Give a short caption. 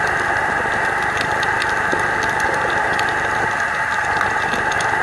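Underwater coral-reef ambience.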